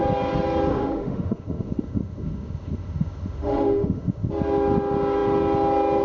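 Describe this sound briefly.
Diesel locomotive air horn sounding a chord of several tones.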